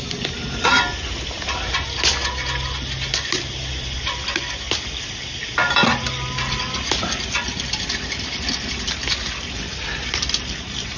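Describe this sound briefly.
Cooking work: scattered clicks and knocks of handling food and utensils over a low steady hum.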